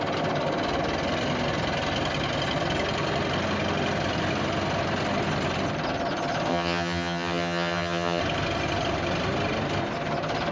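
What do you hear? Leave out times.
Landini tractor's diesel engine running steadily, heard from the cab.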